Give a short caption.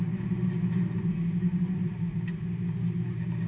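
NASCAR race vehicle's V8 engine idling steadily, heard from inside the cockpit as a deep, even rumble with a few faint ticks.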